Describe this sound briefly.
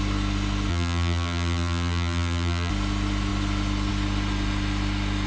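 Steady hum with a faint hiss from running bench equipment, unchanging throughout.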